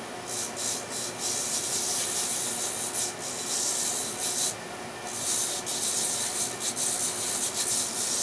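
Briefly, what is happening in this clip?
Small bench-mounted drum sander running with a steady motor hum, its spinning sanding drum hissing against wood in four long passes with short breaks between them, as a tight inside corner of an intarsia piece is rounded over.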